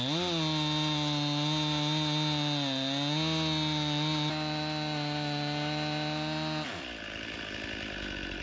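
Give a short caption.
Chainsaw mounted in a chainsaw mill, fitted with a 0-degree full-chisel chain, idling.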